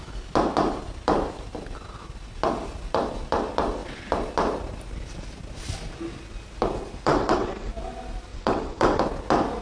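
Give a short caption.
Stylus pen tapping and scratching on the glass screen of an interactive display board while words are handwritten on it: sharp, irregular taps in quick clusters.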